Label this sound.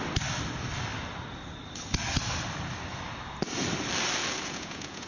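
fireworks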